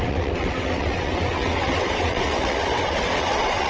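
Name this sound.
freight train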